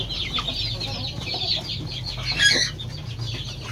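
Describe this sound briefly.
A flock of young kampung chickens, about five weeks old, peeping continuously in a dense chorus of short high-pitched chirps, with occasional wing flapping and scuffling.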